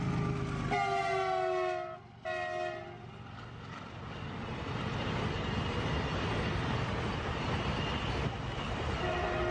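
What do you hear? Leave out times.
WDG4G diesel locomotive hauling a double-stack container train passes close by: its engine rumble builds.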